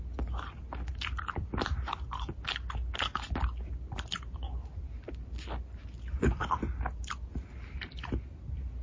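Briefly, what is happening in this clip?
Close-up eating sounds of vanilla ice cream in a wafer cone: repeated bites and chewing, with crisp crackling crunches of the wafer.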